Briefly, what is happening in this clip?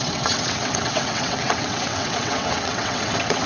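Raw chicken wings frying in hot oil in a nonstick pan: a steady sizzle with scattered crackles and pops as more pieces are laid into the oil.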